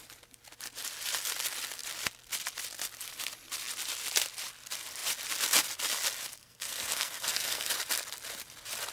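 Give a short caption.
Paper gift wrapping being handled and pulled apart, crinkling and tearing in irregular bursts.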